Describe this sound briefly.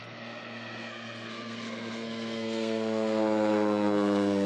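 Single-engine propeller crop duster flying low past.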